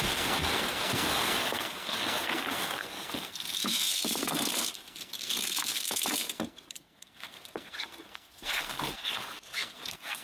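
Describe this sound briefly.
Hilleberg Allak 3 tent being pitched.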